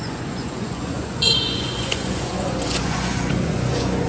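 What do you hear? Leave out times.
Outdoor ambience: a steady low rumble.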